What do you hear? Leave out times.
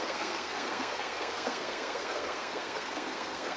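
Shallow stream of clear water running over a rocky, pebbly bed: a steady rush of water.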